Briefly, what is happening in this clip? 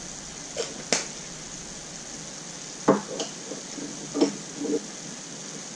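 Steady low sizzle of chicken and vegetables cooking in a stainless steel pan, with a few knocks and clicks of kitchen things being handled.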